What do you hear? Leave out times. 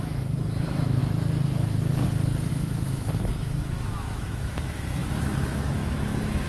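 Low, steady engine hum of passing motor vehicles, swelling and fading a few times.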